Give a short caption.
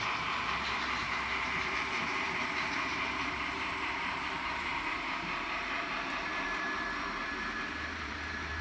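Sound decoder in a HAG H0-scale model of the Swiss Bm 4/4 II diesel locomotive, playing its diesel engine running sound through the model's small speaker, mixed with the model running on the track.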